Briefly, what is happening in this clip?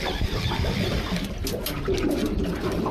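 Water sloshing and splashing against a small boat's hull.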